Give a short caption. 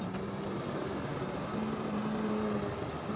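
Diesel engine of a Sany SY365H 36-ton crawler excavator running.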